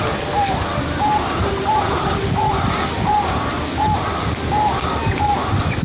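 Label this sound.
bird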